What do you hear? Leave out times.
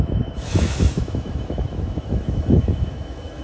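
EMD GP60 diesel locomotive's two-stroke engine rumbling as the locomotive creeps forward at walking pace.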